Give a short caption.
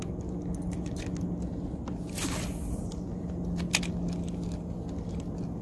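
Spinning fishing reel being cranked to retrieve a Rooster Tail spinner.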